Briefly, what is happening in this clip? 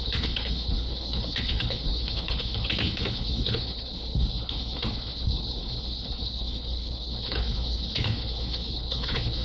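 Typing on an eMachines PC keyboard.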